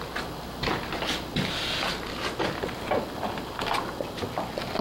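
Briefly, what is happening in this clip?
Irregular footsteps and knocks on bare wooden floorboards.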